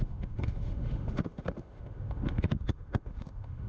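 Camera handling noise as the camera is brought down and set on pavement: a run of irregular clicks, knocks and scrapes over a low rumble.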